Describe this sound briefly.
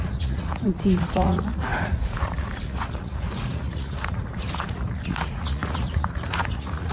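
Footsteps crunching on a gravel path at a steady walking pace, each step a short click, over a low rumble.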